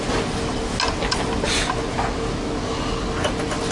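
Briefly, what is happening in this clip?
A few sharp clicks and knocks of equipment being handled.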